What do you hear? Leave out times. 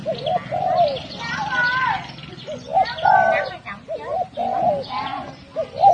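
A dove cooing over and over in short, arched, repeated notes, with other higher-pitched bird calls in between.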